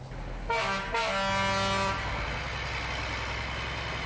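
Mack boom truck: a horn-like blast of steady tones about a second in, lasting about a second and a half, then the diesel engine running loudly.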